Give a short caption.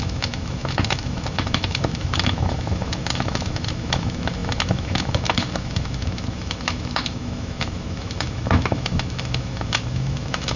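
Crackling fireplace ambience: faint, irregular crackles and pops of burning wood over a low steady rumble.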